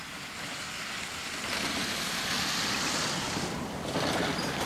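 Noise of a passing vehicle, building up and growing louder about a second in.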